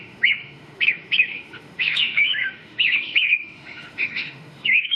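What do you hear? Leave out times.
Caged red-whiskered bulbuls singing: runs of rapid, bright chirps and short warbled phrases, broken by brief pauses.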